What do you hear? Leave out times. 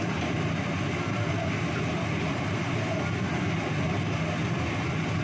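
Steady rumbling of a lit gas stove burner under a wok of simmering soup.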